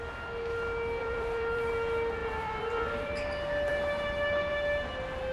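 Metro train wheels squealing on the rails over a low rumble: long held shrill tones that step up in pitch about halfway through and drop back near the end.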